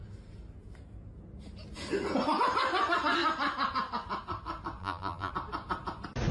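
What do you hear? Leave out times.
People laughing in short repeated bursts.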